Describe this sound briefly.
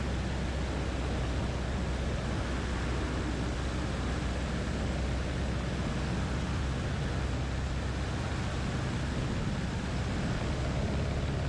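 Small propeller aircraft's engine running steadily, heard on board.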